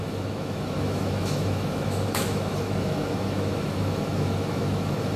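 A steady low mechanical hum, with two light clicks about one and a half and two and a half seconds in.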